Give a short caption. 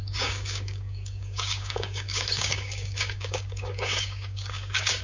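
Paper banknotes and cash envelopes being handled in a budget binder: soft, faint rustling and crinkling with a few small clicks, over a steady low hum.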